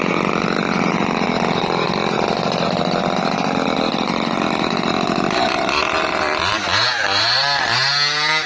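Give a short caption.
Small Maestro two-stroke chainsaw ripping lengthwise along a felled coconut palm trunk.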